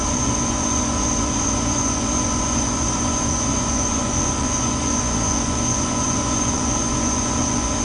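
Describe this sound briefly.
Steady hum of a neighbouring house's air conditioner running: a low rumble with several fixed tones and a continuous high-pitched whine above it.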